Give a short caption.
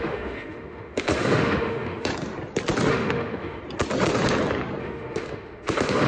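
Castillo aerial fireworks display by Pirotecnia Turis.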